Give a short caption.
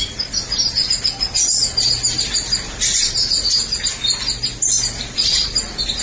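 Caged goldfinches of the large race (jilguero mayor) twittering with many quick, high chirps.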